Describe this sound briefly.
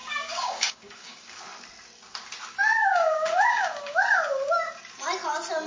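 A young child's wordless vocal noises.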